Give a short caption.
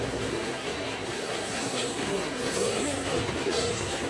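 Freight train cars rolling past steadily: steel wheels clattering over the rails.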